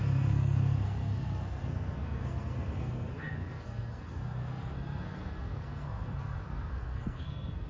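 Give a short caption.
Street traffic: a motor vehicle passes close.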